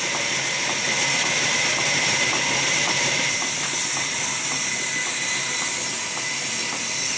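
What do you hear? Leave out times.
Sawmill saw running with a steady high whine and hiss.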